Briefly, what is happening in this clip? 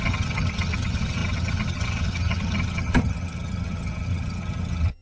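Light single-engine plane's piston engine and propeller idling steadily, heard from inside the cabin as a low, even drone.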